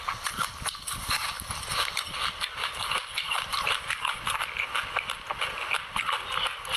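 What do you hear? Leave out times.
Close-miked chewing of white sesame seeds and passion fruit: a continuous, dense crackle of tiny irregular crunches.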